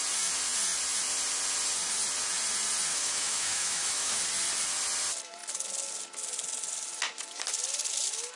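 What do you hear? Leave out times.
Ameribrade belt grinder running with a wooden handle piece pressed against its sanding belt.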